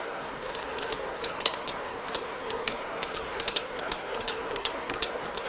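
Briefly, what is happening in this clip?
Light metal-on-metal clicks and ticks as a screwdriver turns and seats the gas cylinder plug in an M1 Garand's gas cylinder.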